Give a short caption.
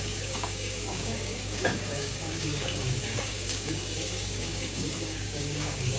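A few light clicks and taps from eating at a table, over a steady low hiss.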